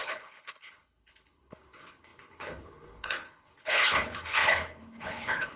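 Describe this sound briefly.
Ceramic tiles and tiling tools being handled.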